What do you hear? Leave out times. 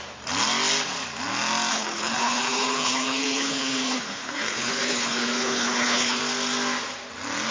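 Mega truck's engine revving hard.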